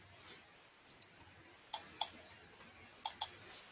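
Computer mouse button clicks, three pairs of sharp clicks about a second apart, against a quiet room.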